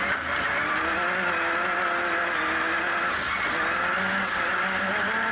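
Turbocharged off-road race buggy engine under hard acceleration, heard from inside the cockpit, its revs climbing and dropping several times through gear changes over a loud rush of wind and gravel. The engine is running on limp-home wastegate spring pressure only, well down on boost.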